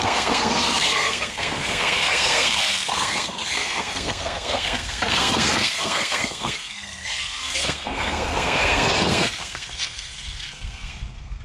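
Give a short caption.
Arrma Talion 6s RC car's stock BLX brushless motor whining in bursts that rise and fall as it is driven hard, with its tyres hissing and crunching over hard-pack dirt and gravel.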